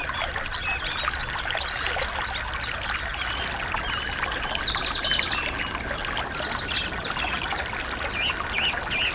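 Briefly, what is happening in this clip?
Songs of small songbirds.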